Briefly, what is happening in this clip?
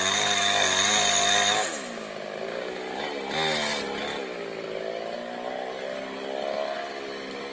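Two-stroke chainsaw cutting into a felled tree trunk, its engine running at high revs under load with a wavering pitch. It drops back toward idle several times and revs up again.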